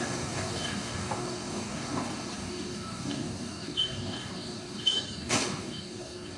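Steady hum of injection-moulding machinery on a factory floor, with short high metallic squeaks and clinks around four and five seconds in and one short sharp hiss-like burst about five and a half seconds in.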